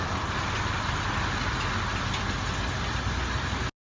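Steady low rumble with an even hiss over it, outdoor ambient noise that cuts off suddenly near the end.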